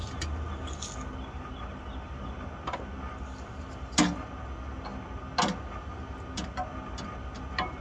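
Split kindling being handled and laid into the firebox of a stainless steel wood stove: about six sharp wooden knocks and clacks, the loudest two near the middle, over a steady low rumble.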